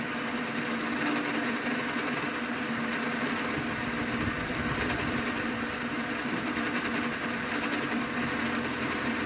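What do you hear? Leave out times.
Boring machine running steadily as its cutter bores out the cylinder opening of a motorcycle crankcase, an even motor hum with the scrape of the metal cut.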